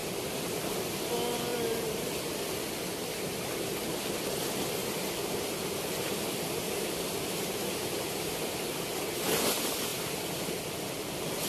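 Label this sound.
weir water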